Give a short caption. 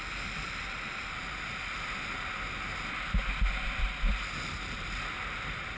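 Steady rush of air past a housed action camera on a paraglider in flight.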